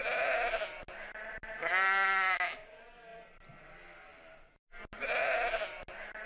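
Sheep bleating, a recorded clip that plays twice over: each pass has a rough, breathy bleat followed by a long, wavering bleat, the second pass starting about four and a half seconds in.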